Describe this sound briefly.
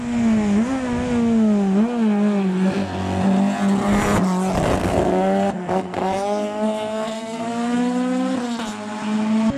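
Race car engine at full throttle, its pitch climbing and dropping at each gearshift.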